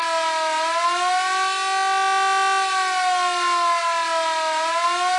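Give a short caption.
Siemens FmSi 61 electric motor siren sounding the 'Warnung' alert signal.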